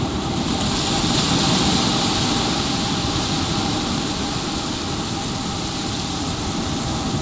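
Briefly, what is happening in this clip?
Small ocean waves lapping onto a sandy beach: a continuous rushing hiss of surf that swells and fades as each wave breaks and washes up the sand, several times over.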